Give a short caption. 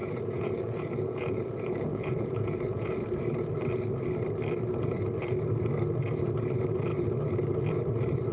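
Steady road and wind noise of a bicycle riding slowly on tarmac, picked up by a handlebar-mounted Garmin Virb action camera.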